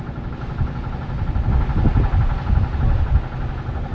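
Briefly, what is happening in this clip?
Wind buffeting the microphone on an exposed sea cliff top: a heavy, gusting rumble, over a faint steady hum.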